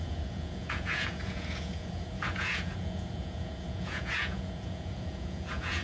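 Kitchen knife slicing raw tuna on a wooden cutting board: about six short scraping strokes, spaced irregularly, over a steady low hum.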